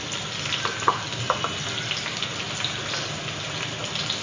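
Okra frying in oil in a pan, a steady soft sizzle. A few faint taps and scrapes of a steel spoon mixing dry spice powder in a bowl come through about one to two seconds in.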